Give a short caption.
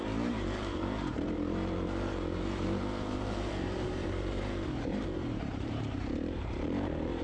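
Kawasaki KX450 single-cylinder four-stroke dirt bike engine running under throttle while riding, with wind noise on the helmet microphone.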